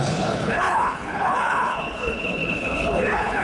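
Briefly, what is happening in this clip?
Several people's voices calling out in a large, echoing sports hall.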